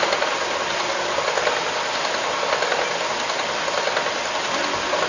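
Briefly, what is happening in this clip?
Steady machine-shop running noise: an even hiss with a faint hum.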